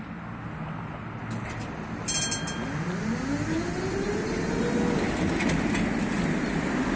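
Tatra T6A5 tram pulling away from a stop and passing close by. A brief high tone sounds about one and a half seconds in. Then the traction equipment whines, rising in pitch as the tram picks up speed, over growing wheel and running noise that gets louder toward the end.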